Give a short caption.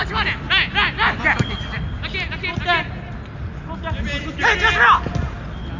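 Players' voices shouting calls to each other during a football match, in a few louder bursts between quieter talk.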